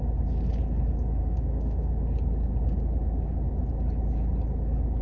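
Steady low rumble inside a parked car's cabin, with a few faint soft chewing sounds as a burger is eaten.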